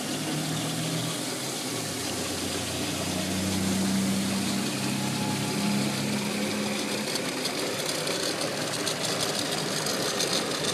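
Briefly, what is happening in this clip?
Highland Park A50 lapidary cabbing machine running steadily: its electric motor drives the grinding wheels through a belt, with a low hum under a steady hiss, and water spraying on the wheels.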